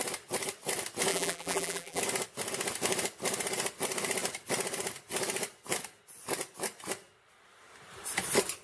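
Ratchet wrench clicking rapidly, about four or five clicks a second, as it turns the screw of a C-clamp style U-joint press to force a bearing cap into the drive-axle yoke. The clicking dies away about seven seconds in, and a couple of sharper clicks follow near the end.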